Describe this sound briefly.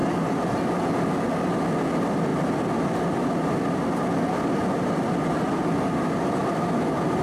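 Steady cabin drone of an Airbus A320-216 in cruise, heard from a window seat: its CFM56 engines and the airflow over the fuselage make an even, unchanging noise with a faint steady whine on top.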